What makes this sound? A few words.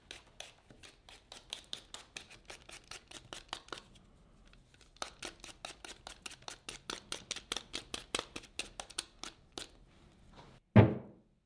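vegetable peeler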